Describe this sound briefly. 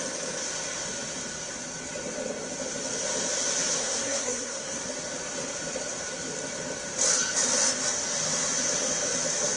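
A fishing boat's engine running steadily at speed as the boat approaches, mixed with a steady rush of water.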